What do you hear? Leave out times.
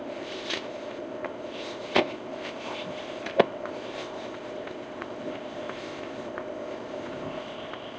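Steady running hum of a moving vehicle heard from inside, with a steady whine and a few sharp clicks or knocks.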